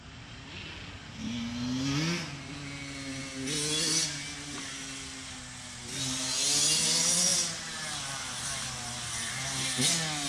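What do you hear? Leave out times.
Honda CR85R 85cc two-stroke dirt bike fitted with an FMF exhaust, revving up again and again and dropping back between shifts as it rides the track.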